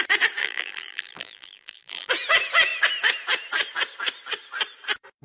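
High-pitched laughter: quick runs of short giggling laughs, several a second, breaking off for about a second, then starting again louder.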